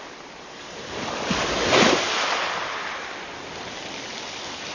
The interaction of the water with the pebbles has been captured in this recording.
16 August 2017, ~23:00